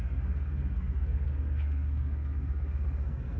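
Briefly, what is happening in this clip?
Deep, steady diesel rumble of a Long Island Rail Road train, a DE30AC diesel-electric locomotive with C-3 bilevel coaches, heard muffled from inside a car.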